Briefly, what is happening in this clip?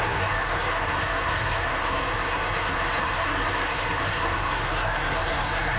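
High-pressure drain-jetting machine running steadily, its engine giving a constant low drone under the hiss of the water jet as the hose clears a blocked sink drain line.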